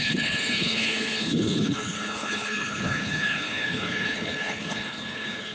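Electric RC model P-47 flying overhead: the whine of its electric motor and propeller, a stack of high tones whose pitch sags slightly midway and then comes back up, slowly fading. Two brief low bumps come in the first two seconds.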